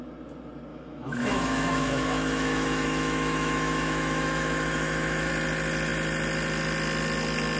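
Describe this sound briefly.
Electric vacuum sealer's pump drawing the air out of a plastic bag.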